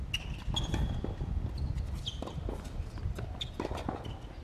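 Tennis rally on a hard court: sharp knocks of racquet strikes and ball bounces, with several short high squeaks and scuffs of tennis shoes as the players move.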